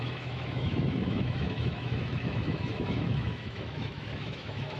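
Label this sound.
tractor engine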